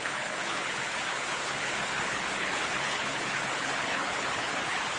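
Steady, even rushing noise with a faint low hum underneath, unchanging throughout, with no distinct hits or footsteps standing out.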